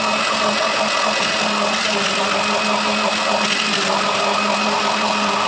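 Philips Turbo countertop blender's motor running steadily, blending guava into juice, with an even hum and a high whine.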